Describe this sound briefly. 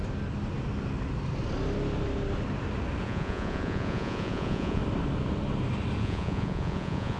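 Motorcycle riding through slow city traffic: a steady engine rumble with road and wind noise heard from the rider's seat.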